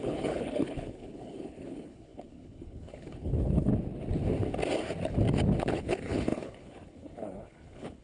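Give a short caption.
A snowboard sliding through deep powder, with wind rushing over the microphone.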